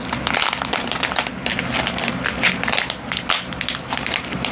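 Clear plastic packaging of a paintbrush set crinkling and crackling as it is opened by hand, with many small irregular crackles and clicks.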